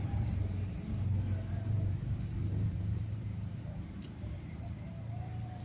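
A steady low rumble, with a bird's short, high chirp falling in pitch twice, about three seconds apart.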